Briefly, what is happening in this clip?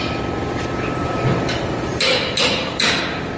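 Sharp hammer blows on metal with a short ring after each.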